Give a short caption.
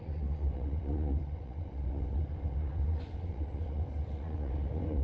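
SRT Red Line electric commuter train running, heard from inside the carriage: a steady low rumble.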